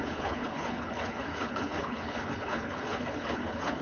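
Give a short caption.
Beko front-loading washing machine running a wash cycle: the drum turns with water sloshing and splashing irregularly inside, over a steady hum.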